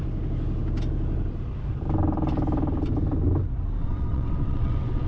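Sailboat's auxiliary engine running steadily while it is shifted into gear; for about a second and a half in the middle its note grows louder and higher.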